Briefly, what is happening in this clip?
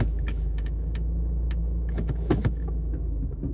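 Mercedes convertible's supercharged engine running with a steady low hum, heard from inside the cabin, while the car creeps along.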